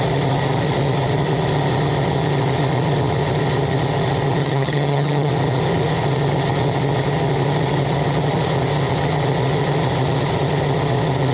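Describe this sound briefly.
Waste oil burner running steadily under a pan of water: its blower and flame make a constant noise with a strong low hum, unchanging throughout.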